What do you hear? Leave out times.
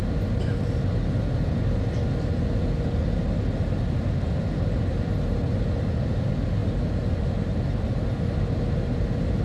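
Jet airliner cabin noise in flight on approach: a steady, deep rumble of engines and airflow, with a thin steady hum riding above it.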